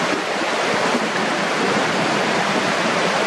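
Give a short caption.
Mountain river running fast: a steady, loud rush of water.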